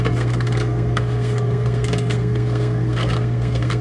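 A rag rubbing and wiping over a plastic Stormtrooper armor piece, working dark weathering paint back so it sits like dirt: irregular soft scratches and rustles, over a steady low hum.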